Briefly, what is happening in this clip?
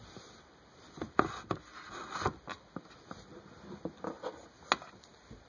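Irregular clicks, taps and scratchy rustles of hands working nylon paracord close to the microphone.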